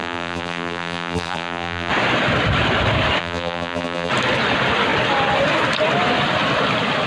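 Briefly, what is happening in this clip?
Shallow water running and rippling over a stony bed, a steady rushing.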